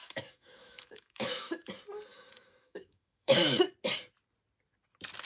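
A person coughing twice in quick succession about three and a half seconds in. Before it come shorter rustles of clear cellophane and paper being moved by hand.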